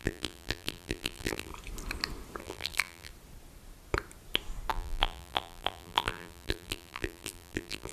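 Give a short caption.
Close-miked ASMR toothbrushing sounds: a dense stream of quick, crisp clicks and scratchy brushing strokes from a toothbrush with toothpaste, mixed with wet mouth clicks.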